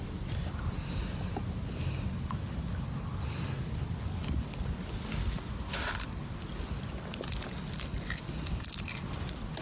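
Insects trilling in a steady, high, pulsing chorus over a low rumble of wind on the microphone, with a few faint clicks scattered through.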